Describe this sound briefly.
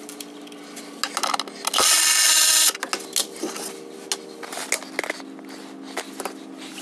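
Short spurts of a cordless power tool running fasteners.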